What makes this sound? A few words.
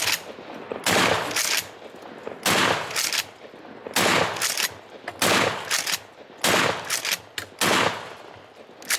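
shotgun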